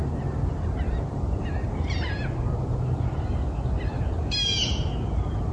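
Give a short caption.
Birds calling in the distance: many short chirps throughout.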